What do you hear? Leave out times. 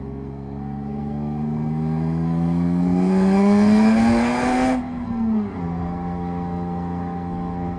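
BMW E36 323i straight-six on its stock exhaust, heard from inside the cabin, accelerating hard.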